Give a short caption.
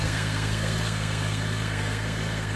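Kubota tractor's diesel engine running steadily under load as it harrows a flooded rice paddy on steel cage wheels, growing fainter as it moves away.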